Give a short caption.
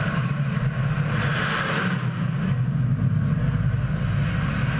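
Roar of missiles launching from a warship's deck.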